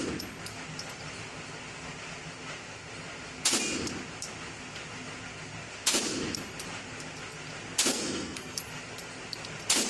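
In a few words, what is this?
pistol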